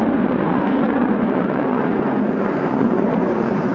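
Eurofighter Typhoon fighter jet's engines during a display flyby: a loud, steady rumble.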